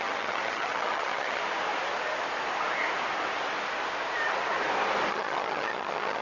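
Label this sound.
ocean surf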